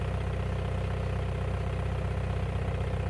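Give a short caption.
Volkswagen TDI turbo-diesel engine, fitted into a VW bus, idling steadily.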